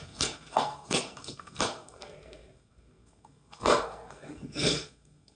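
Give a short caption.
A can of dipping tobacco being packed.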